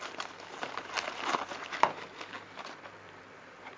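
Thin plastic wrapping bag crinkling and crackling as a camera is pulled out of it, busiest and loudest about two seconds in, then dying down to a few faint ticks.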